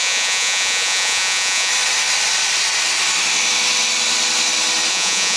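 Handheld machine polisher running steadily at a constant speed, its foam pad buffing the paint of a car during paint correction. A steady motor whine over a continuous whirring hiss.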